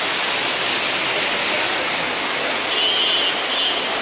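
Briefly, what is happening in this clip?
Steady rain falling, an even hiss without a break.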